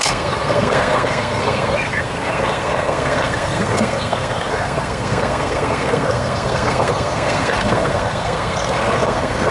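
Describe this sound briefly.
A dense, continuous outdoor chorus of many overlapping animal calls.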